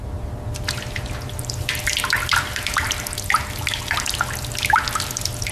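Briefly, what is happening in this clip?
A faint steady hiss of spraying water.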